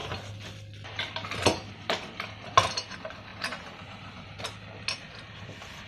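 Small metal lamp parts clinking and clicking irregularly as they are handled and fitted together, with two sharper knocks about one and a half and two and a half seconds in, over a low steady hum.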